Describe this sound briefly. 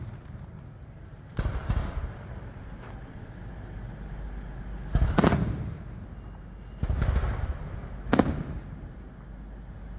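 Fireworks display.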